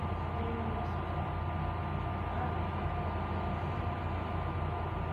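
15 kg front-loading washing machine running its cycle: a steady machine hum with a thin, constant tone above it.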